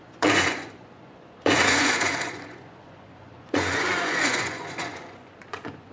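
Electric mixer grinder (mixie) pulsed three times, a short burst and then two longer runs, each starting suddenly and dying away, as it grinds coconut, mint, green chillies and tamarind into a coarse chutney. A few light clicks follow near the end.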